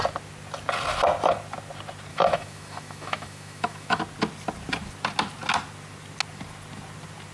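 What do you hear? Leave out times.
Handling noise from taking an oval speaker out of an old tape recorder's wooden cabinet.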